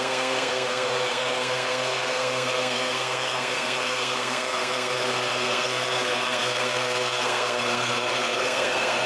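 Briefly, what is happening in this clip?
Multirotor drone's electric motors and propellers humming steadily as it descends and lands.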